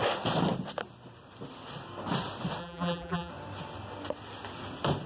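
Styrofoam packing case being handled, with irregular rubbing and scraping and a few sharp knocks.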